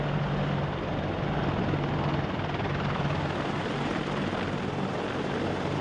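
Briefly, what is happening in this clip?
AH-64 Apache attack helicopters flying, a steady din of main rotor and twin turboshaft engines, with a strong low hum.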